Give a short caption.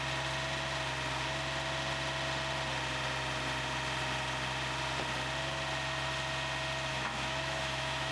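Engine of a Boxer 732DT compact utility loader running steadily.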